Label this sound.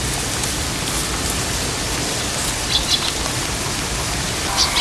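bird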